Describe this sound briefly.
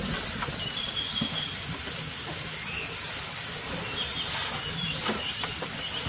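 Steady chorus of insects trilling, a continuous high-pitched drone.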